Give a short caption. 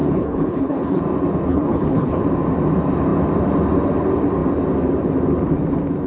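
Car interior sound picked up by a dashboard camera.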